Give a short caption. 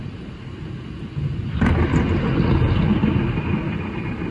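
Thunderstorm over heavy rain: thunder rolling low and steady.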